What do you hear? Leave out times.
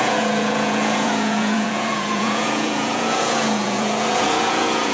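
Engine of a lifted pickup truck on giant mud tires revving hard and held at high revs under heavy load as it plows through deep muddy water.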